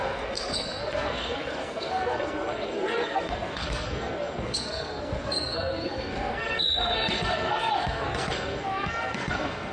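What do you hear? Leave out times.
Gymnasium sound between volleyball rallies: voices of players and spectators carry in the large hall, with a few short high squeaks of athletic shoes on the hardwood court and a few thuds of a ball being bounced.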